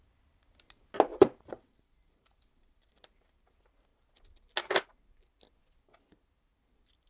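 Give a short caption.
Hex key turning the battery end cap of a PowerTap P2 power-meter pedal.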